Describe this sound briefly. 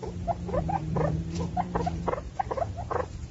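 Spurfowl beaks pecking at a plastic-bottle seed feeder on a wooden stump: faint, irregular quick taps and scratches in clusters.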